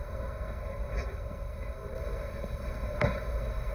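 A heavy throwing knife, the Cold Steel Perfect Balance Thrower, strikes a wooden log target once with a single sharp impact about three seconds in.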